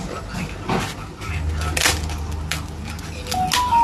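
Crisp, thin-shelled pancakes being broken by hand, giving several sharp cracking snaps. The loudest comes about halfway through, with more quick snaps near the end.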